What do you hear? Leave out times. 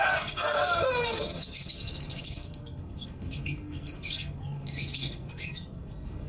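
Small caged parrots calling.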